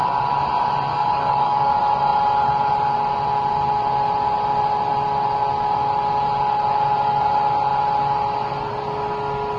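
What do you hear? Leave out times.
Vibratory stress relief exciter motor running clamped to a welded steel part, which gives a steady hum of several tones as the part is shaken at resonance.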